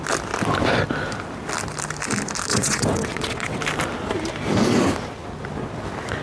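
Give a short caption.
Kitchen handling noises: irregular crinkling, rustling and light clicks from food and utensils being handled.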